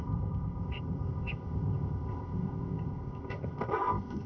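Steady road and engine noise of a car driving, heard from inside the cabin, with a short car horn blast about four seconds in.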